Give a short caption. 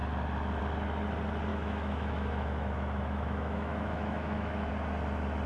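Steady low drone of a motor vehicle's engine with road noise, holding an even pitch and level.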